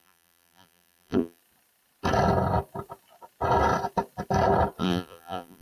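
Pencil lead scratching along the edge of a ruler on paper, in three drawn strokes in the second half, with a single sharp click about one and a half seconds in.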